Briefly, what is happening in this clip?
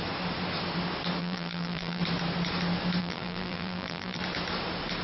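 Buttons on a handheld remote control pressed in quick runs, about twenty faint plastic clicks in two bunches, as the receiver's on-screen menu is stepped through. A faint steady low hum runs under them.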